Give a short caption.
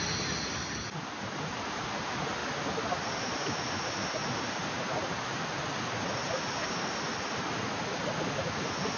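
Forest ambience: a steady rushing hiss with insects trilling at a high pitch.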